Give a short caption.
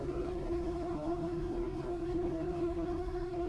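Kawasaki ZX-25R's 250 cc inline-four running steadily at high revs through an SC Project titanium exhaust while cruising at highway speed, a continuous buzzing drone over wind and road noise.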